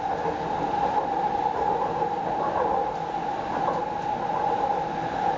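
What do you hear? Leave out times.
Interior of an MTR C-Train pulling away from a station.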